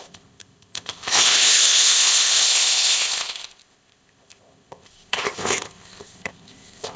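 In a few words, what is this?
power tool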